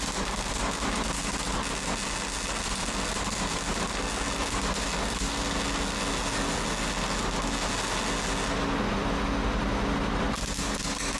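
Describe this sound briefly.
Wire-feed (MIG) welder crackling and hissing as it lays beads along a steel rocker panel, in long runs with short pauses between them.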